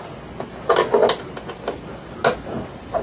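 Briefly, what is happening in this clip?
Irregular clicks and taps of hard plastic parts being handled and fitted on a 3D-printed RC tracked-vehicle chassis.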